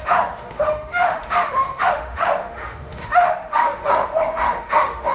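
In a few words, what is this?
dog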